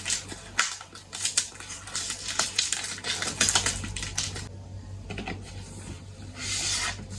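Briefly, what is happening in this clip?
Hands unpacking a boxed keyboard: rustling and crinkling of packaging and a plastic sheet, with small clicks and light knocks as the cardboard box and lid are handled, in two busy stretches with a quieter spell between. A steady low hum runs underneath.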